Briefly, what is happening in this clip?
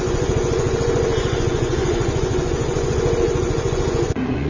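A steady low rumble with a faint hum.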